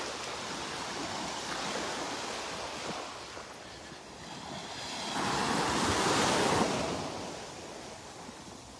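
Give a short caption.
Small Gulf of Mexico waves washing up onto a sandy beach.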